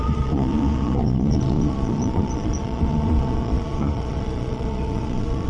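Hydraulic baler's electric motor and pump running with a steady hum, with some irregular handling noise about a second in and a short knock near four seconds in.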